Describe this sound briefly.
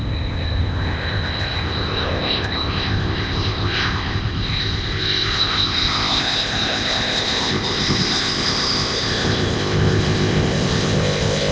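Jet airliners passing low overhead on approach to land.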